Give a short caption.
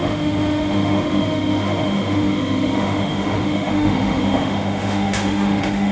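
Siemens front-loading washing machine running in its main wash.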